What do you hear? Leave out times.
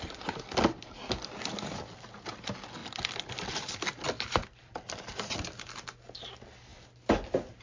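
Cardboard trading-card box being torn open and its packs of cards handled.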